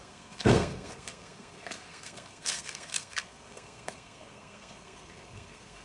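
A dull thump about a second in, then a few short scuffs and clicks of shoes on brick paving.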